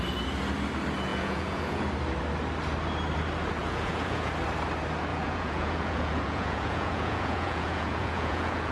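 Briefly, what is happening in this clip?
Caterpillar 3456 diesel of a CAT 385 long-front demolition excavator running steadily under a constant rushing noise.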